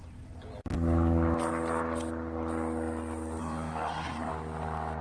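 Single-engine propeller light plane flying overhead: a steady piston-engine drone with a strong low hum. It starts abruptly about half a second in and is loudest at first.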